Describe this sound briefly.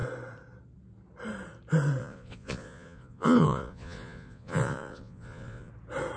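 A man breathing hard and gasping, out of breath.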